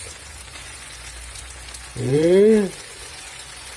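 Chopped vegetables sizzling steadily as they fry in an oiled pan and are stirred about. About two seconds in, a man's voice gives one drawn-out "ehh" that rises and then falls in pitch.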